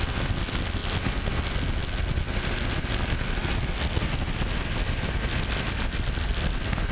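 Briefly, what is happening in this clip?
A road vehicle's engine running at speed, under heavy wind rush and buffeting on the microphone.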